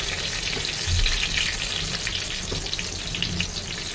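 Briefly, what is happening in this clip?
Jackfruit pakodas deep-frying in hot oil in a kadhai: a steady sizzle with quick, dense crackling.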